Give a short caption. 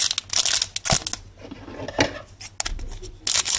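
A plastic wrapper of an Upper Deck Black Diamond 2000-01 hockey card pack being torn open and crinkled by hand, in several irregular bursts of rustling.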